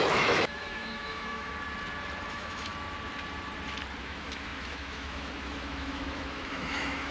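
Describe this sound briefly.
A diesel locomotive passes close by with its train: a loud, steady rush of engine and wheels on the rails.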